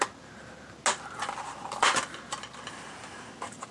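A plastic DVD keep case being handled and opened: a sharp click about a second in, then a louder snap about two seconds in as the case comes open, with light plastic rustling and small ticks between.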